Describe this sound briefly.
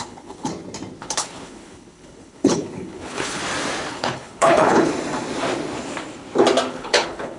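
Metal parts of a Sunwind Corona RX2485 kerosene heater clicking, clattering and scraping as the wick assembly is fitted into the burner and the fuel tank is lifted out.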